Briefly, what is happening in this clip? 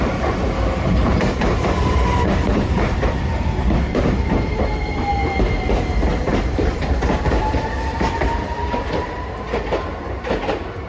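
A Hiroshima Electric Railway tram running past on the rails, its wheels clacking over the rail joints in a long run of sharp clicks over a low rumble.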